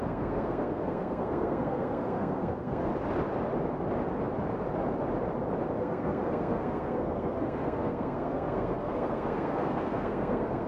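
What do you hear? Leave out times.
Steady rush of airflow over the microphone of a camera mounted on a hang glider in flight, with slow swells in strength.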